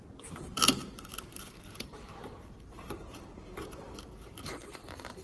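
Small metal clicks and taps from a tractor tail-lamp's metal bowl and fittings being handled, with one sharper click about half a second in.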